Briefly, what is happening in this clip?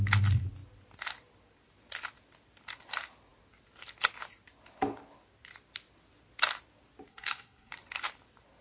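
Plastic Axis cube being turned by hand.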